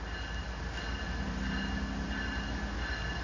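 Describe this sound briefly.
Freight diesel locomotive's air horn sounding three long blasts as the train approaches a grade crossing, over a steady ringing from the crossing signal.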